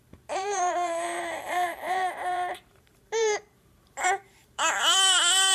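Infant babbling: a long drawn-out stretch of vowel sounds broken into a few syllables, two short calls, then a long call that wavers up and down in pitch near the end.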